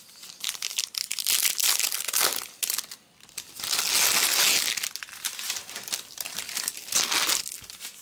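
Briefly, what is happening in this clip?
Foil trading-card pack wrappers crinkling and tearing in irregular bursts as packs are handled and opened by hand.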